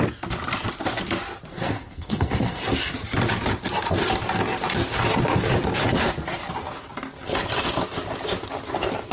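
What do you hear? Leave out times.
Plastic packaging and a cardboard window box being handled and cleared away: a run of crinkling, crackles and small clicks.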